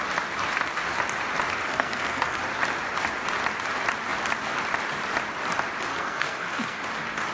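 Audience applauding: dense, steady clapping from many hands, thinning out near the end.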